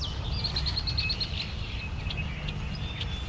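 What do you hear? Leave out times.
Songbirds singing and calling around a pond, with several fast high trills and scattered chirps, over a steady low rumble.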